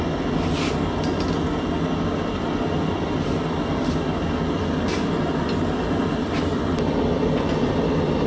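Steady roar of a gas forge burner running, with a few faint clicks.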